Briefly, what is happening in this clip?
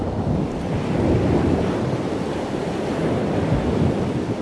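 Rough sea with strong wind.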